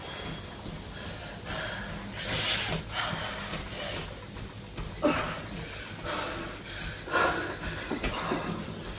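A woman breathing hard and gasping through her open mouth, with uneven loud breaths about a second apart. She is out of breath and exhausted from exercising.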